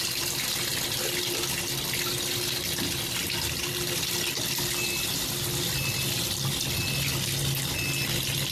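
Water running steadily from a chrome bath mixer tap's spout and splashing into the bathtub, cut off suddenly as the tap is shut just before the end.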